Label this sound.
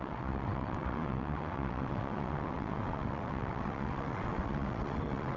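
jet airliner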